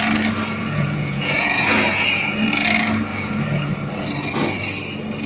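Pan roller mixer running, with a steady motor hum under the scraping of its rollers and scrapers through a damp fly ash, sand and cement mix. The scraping swells and fades in a regular cycle about every second and a half as the pan turns.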